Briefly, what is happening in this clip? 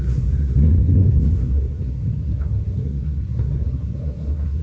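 Low, uneven rumble with a faint steady hum, and a few faint ticks: background room noise.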